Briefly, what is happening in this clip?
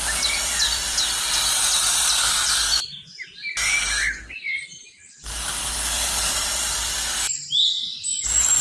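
Small birds chirping and calling over a steady outdoor background hiss, broken into short stretches by a dozen or so abrupt cuts where the sound drops out.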